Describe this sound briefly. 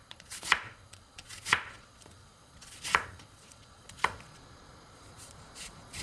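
Kitchen knife slicing sausage and onion on a wooden cutting board.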